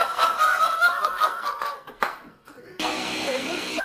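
Several people laughing and exclaiming together, then a steady hiss for about the last second.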